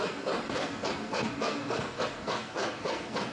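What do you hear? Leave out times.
GWR Manor class 4-6-0 steam locomotive 7802 Bradley Manor hauling a train.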